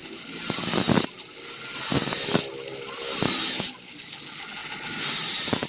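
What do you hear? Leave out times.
Angle grinder's cutting disc slicing through welded wire mesh.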